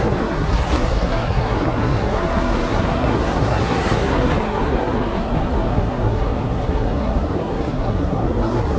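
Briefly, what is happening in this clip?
Shallow surf washing up over the sand around the microphone, with heavy wind noise.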